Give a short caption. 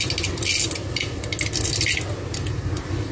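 Mustard seeds crackling in hot oil in a kadai.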